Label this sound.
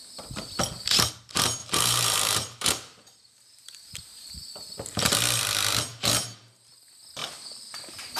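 power drill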